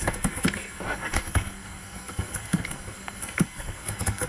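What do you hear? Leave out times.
Computer keyboard typing.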